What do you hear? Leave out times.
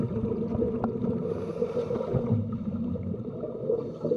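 Muffled underwater bubbling and gurgling from scuba divers' regulators venting exhaled air, heard through a camera held underwater.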